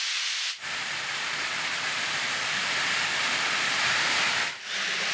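Steady rush of the Okehi waterfall, a thin artificial garden cascade falling down a rock face into a pond, with two brief dropouts, about a second in and near the end.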